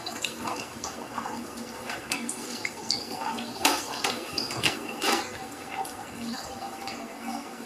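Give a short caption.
Water dripping and trickling inside a running RO water purifier, over a faint steady hum.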